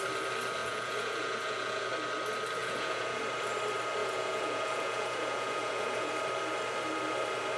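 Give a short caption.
Milling machine running steadily.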